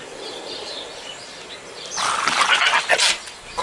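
A goat bleating: a loud run of calls starting about two seconds in, with two sharp peaks, then a shorter call near the end.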